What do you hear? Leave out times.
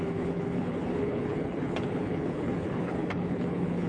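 Airbus A319 cabin noise on approach: a steady roar of jet engines and airflow heard from inside the cabin, with several humming engine tones.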